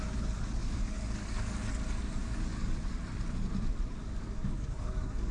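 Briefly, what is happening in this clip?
Fiat Panda 4x4 heard from inside its cabin as it drives slowly across a rutted, muddy field: a steady low rumble of engine and tyres, with a few small knocks as the car rides over the ruts.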